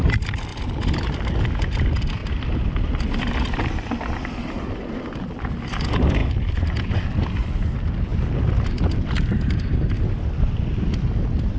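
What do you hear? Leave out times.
Rocky Mountain Slayer full-suspension mountain bike descending a rough trail: tyres rumbling over dirt and rocks, with a constant clatter and rattle of chain and parts. Wind buffets the action camera's microphone with a low rumble.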